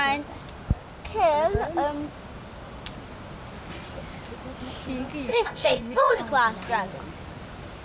Children from Dorset Forest School tell stories around a fire in the woods, based on the clay animals they have made. Other children cook marshmallows.
Sounds in Nature workshop run by Gabrielle Fry. Recorded using an H4N Zoom recorder and Rode NTG2 microphone.
Dorchester, Dorset, UK, 6 August, 14:15